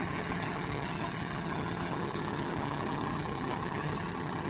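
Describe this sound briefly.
Turbocharged diesel engine of a Swaraj 855 tractor running steadily under load while dragging a land leveller through loose soil; its note shifts a couple of times.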